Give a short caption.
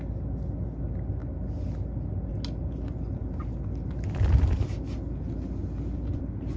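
Cat crunching dry kibble from a wooden dish, with small scattered ticks.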